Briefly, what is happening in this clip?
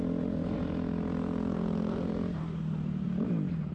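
2014 Suzuki RM-Z250's single-cylinder four-stroke engine being ridden and revved through the gears.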